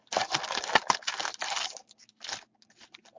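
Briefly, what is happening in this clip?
Plastic wrapping on a hockey-card box and its foil card packs being torn and crinkled in irregular bursts.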